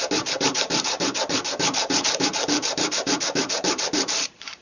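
A coin rubbed back and forth by hand on sandpaper in rapid, even strokes, levelling its ground-down face. The strokes stop about four and a half seconds in.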